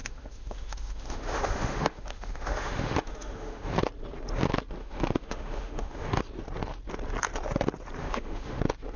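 Close-miked biting and chewing of buckwheat reshaped ice (refrozen shaved ice): dense, irregular crunching with many sharp crackles, over a steady low hum.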